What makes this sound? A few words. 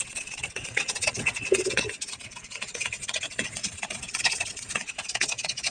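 toy robot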